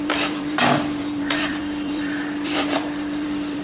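Metal utensils clinking against a non-stick kadai of simmering milk payasam as sugar is added: four short clinks, the loudest about a second in, over a steady low hum.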